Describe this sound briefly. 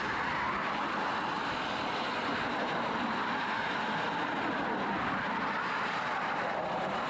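Steady rush of highway traffic and road noise, heard from a bicycle moving along the bridge shoulder.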